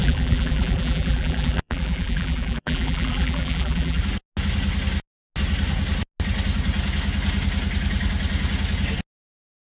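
A boat engine running steadily as heard on a phone's video recording, a low drone with a fast even pulse. Its run is cut by several brief dead-silent dropouts where playback skips ahead, and it stops abruptly near the end.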